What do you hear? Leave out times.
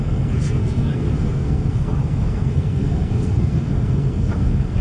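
Steady low running rumble of a moving railway passenger coach, wheels on the track, heard from inside the carriage, with faint passenger voices now and then.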